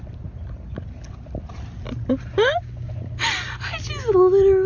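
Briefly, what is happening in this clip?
A woman's wordless vocal sounds.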